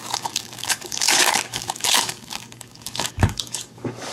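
Foil wrapper of a trading card pack being torn open and crumpled by hand: a run of sharp crinkles, loudest about one and two seconds in.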